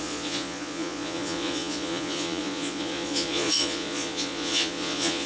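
Metal spoons scraping and clinking in metal bowls, with a few sharper clinks, the loudest nearly three and a half seconds in, over a steady low hum.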